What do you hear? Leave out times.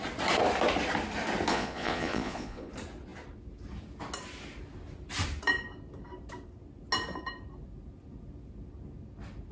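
Paper flour bag rustling as a measuring cup scoops flour.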